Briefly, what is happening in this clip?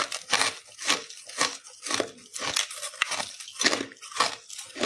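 Crushed white ice being bitten and chewed.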